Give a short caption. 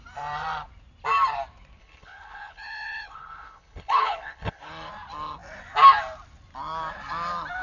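Flock of domestic geese honking repeatedly in short, irregular calls.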